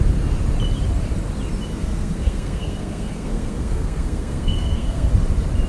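Spinning reel being wound in, a steady low rumbling whirr close to the microphone. About eight short, faint high bird chirps are scattered through it.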